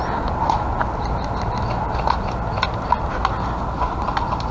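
Footsteps through dry woodland undergrowth: irregular light crunches and twig snaps, one sharper snap under a second in, over a steady outdoor hiss.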